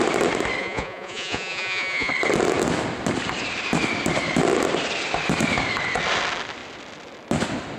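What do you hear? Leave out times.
Aerial firework shells going off.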